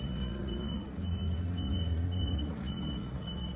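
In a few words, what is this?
forklift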